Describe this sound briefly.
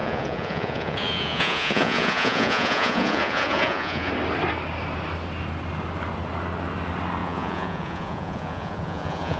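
A-10 Thunderbolt II's twin turbofan engines whining through several low passes, the pitch sliding down as the jet goes by, with abrupt changes in sound between spliced clips.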